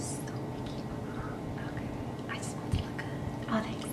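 Soft whispering and breaths from women, a few short hissy sounds over a steady low room hum.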